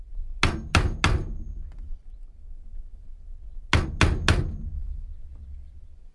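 Claw hammer striking a wooden block to drive a new rear main seal into a small generator engine's housing: two quick sets of three blows about three seconds apart, over a steady low rumble.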